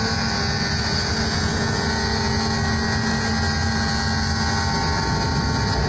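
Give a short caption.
Semi-trailer lorry's diesel engine running as the truck creeps and manoeuvres. It is a loud, steady drone with a few held tones.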